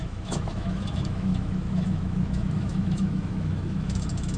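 A boat's outboard motor running steadily, a low hum mixed with wind and water noise.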